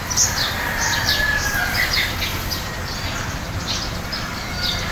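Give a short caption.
Many birds chirping and calling: quick short high chirps throughout.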